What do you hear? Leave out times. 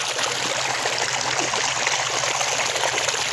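Shallow water in a flooded paddy field trickling and splashing steadily, with small splashes of bare feet wading through it.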